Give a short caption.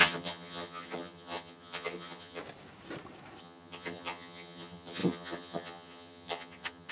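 Scattered metallic clinks, taps and knocks of a brake caliper and its hardware being handled and fitted over a rear disc brake rotor, a few of them ringing briefly.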